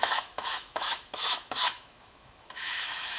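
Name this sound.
vinyl rubbing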